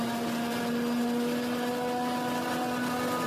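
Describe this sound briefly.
Big diesel engines of farm machines running steadily: a tractor hauling a loaded forage wagon, and a Claas Jaguar forage harvester.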